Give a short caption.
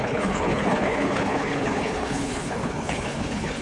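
A double-deck passenger train hauled by ÖBB Taurus electric locomotives passing close by: wheels rumbling and clattering over the rail joints and points, with the steady hum of the electric locomotives.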